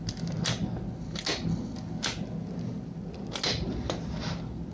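Metal retract landing gear for an RC glider worked by hand, its linkage giving five sharp clicks about a second apart as the wheel leg folds and swings out. The loudest click comes a little past halfway.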